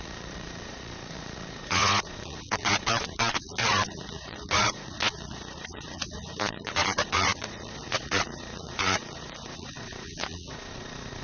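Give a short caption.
Marker on paper: many short scratching, squeaking strokes in quick clusters, over a steady electrical hum.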